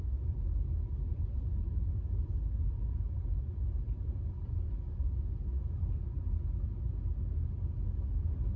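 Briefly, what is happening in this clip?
Low, steady road and engine rumble of a car driving slowly in traffic, heard from inside the cabin.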